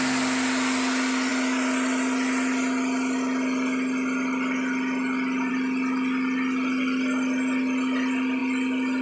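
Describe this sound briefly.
Gravity-feed paint spray gun hissing as it sprays onto a wall, driven by an air compressor running with a steady hum.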